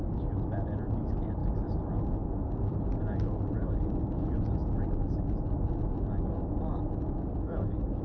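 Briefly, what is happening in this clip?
Steady road and engine noise inside a car's cabin while cruising at highway speed.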